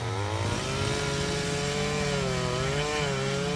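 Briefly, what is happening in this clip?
Top-handle chainsaw running as it cuts into a tree limb, its engine pitch rising and falling with the throttle.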